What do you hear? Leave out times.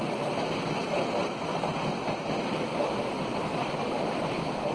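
Steady rush of heavy rain pouring onto the tracks and platform roof, mixed with the running noise of a long passenger train passing at speed.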